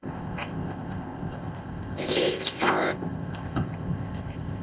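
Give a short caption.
Close-miked eating of tteokbokki: quiet chewing and mouth sounds.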